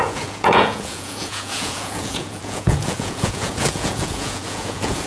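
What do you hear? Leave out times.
A rolling pin rolling out crumbly pastry dough on a floured worktop, making a soft rubbing sound.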